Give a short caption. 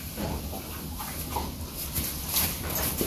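Grey Mangalitsa pig rooting and feeding among dry leaves and grain.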